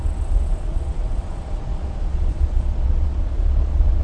Utena, Lithuania, in abandoned factory
the building of abandoned factory (soviet era relict). echoes of traffic, winds and... ages
Utenos rajono savivaldybė, Utenos apskritis, Lietuva, 10 September